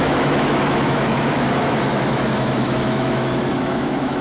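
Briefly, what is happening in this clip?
Case self-propelled forage harvester running steadily under load while chopping sorghum: diesel engine and chopping machinery with a steady hum, slowly growing fainter.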